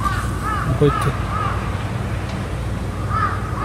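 A crow cawing in two short series: four calls in quick succession at the start, then two or three more near the end. A brief low sound comes about a second in.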